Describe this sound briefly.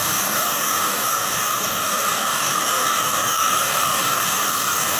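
Gas turbine of a giant RC scale model SA-319 Alouette III helicopter running on the ground with its rotor turning.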